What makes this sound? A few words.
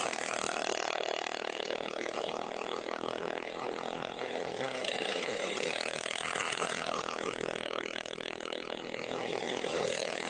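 go-kart engine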